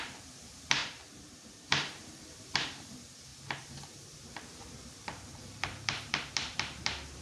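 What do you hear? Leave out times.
Kitchen knife chopping through small pieces of food onto a plastic cutting board.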